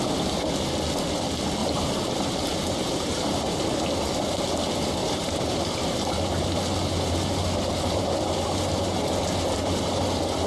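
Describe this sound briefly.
Steady heavy rain.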